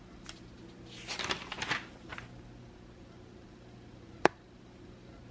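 Paper rustle of coupon insert pages being turned, lasting about a second, then a single sharp click a few seconds later, the loudest sound, over a faint steady low hum.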